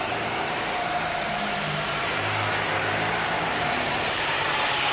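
A Sodi RT8 rental kart's small engine runs as the kart drives past on a wet track, rising to its loudest about two to three seconds in. Underneath is a steady hiss of rain.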